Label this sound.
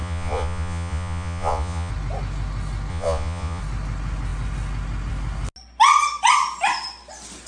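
dog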